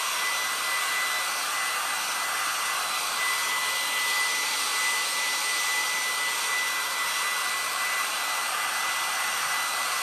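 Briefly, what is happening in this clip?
Handheld hair dryer running steadily: a loud rush of blown air with a thin, high, steady whine from its motor.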